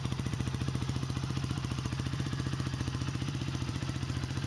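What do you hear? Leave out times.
Kawasaki Estrella single-cylinder four-stroke motorcycle engine idling steadily through its exhaust.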